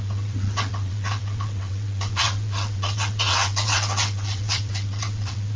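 Marker pen scratching in short strokes along the edge of a foam wing part as it is coloured in, over a steady low hum.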